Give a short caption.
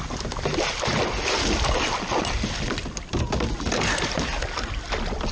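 Hooked musky splashing and thrashing at the surface beside a kayak in repeated bursts, with a few sharp knocks mixed in.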